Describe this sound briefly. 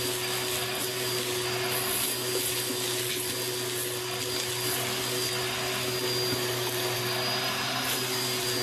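Bissell Helix Turbo upright vacuum running steadily with a high whistle, its crevice tool sucking up confetti, glitter and grit from carpet, with short scattered rattles as debris goes up the hose.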